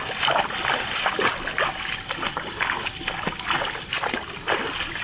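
Footsteps swishing and splashing through tall wet rice plants and shallow floodwater, an uneven run of two or three steps a second.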